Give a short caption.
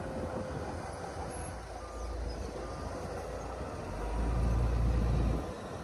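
Bulldozer diesel engines running steadily, with a faint steady whine.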